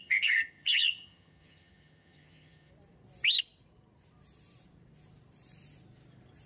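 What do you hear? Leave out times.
Red-whiskered bulbul singing.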